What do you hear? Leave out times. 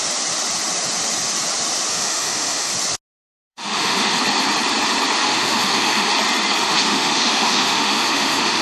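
Creek water running, a steady even rush.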